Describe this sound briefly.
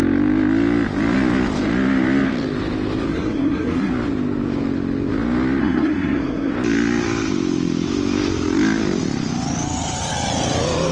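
Honda CRF450R dirt bike's single-cylinder four-stroke engine running under load in sand, its revs rising and falling continuously with the throttle.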